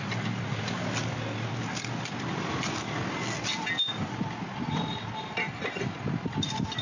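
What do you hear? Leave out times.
Metal clinks and light knocks of a new steel centre stand for a Splendor Pro motorcycle being handled and fitted into its mounting on the frame.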